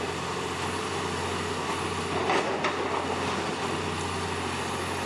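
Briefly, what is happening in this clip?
Caterpillar hydraulic excavator's diesel engine running steadily while its demolition attachment tears at a brick building, with scattered cracks and clatter of breaking masonry and falling rubble.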